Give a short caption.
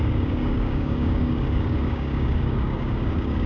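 Husqvarna dirt bike's engine running steadily at cruising speed while riding, with wind noise over the microphone.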